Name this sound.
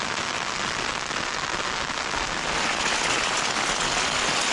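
rain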